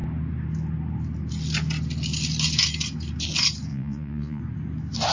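Metal clattering and clinking as a motorcycle rear paddock stand is pulled out from under the bike and set down. It comes as a cluster of rattles from about one and a half to four seconds in, with one more brief clink near the end, over a steady low rumble.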